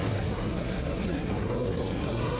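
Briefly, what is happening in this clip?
Motorcycle engine running steadily on the move.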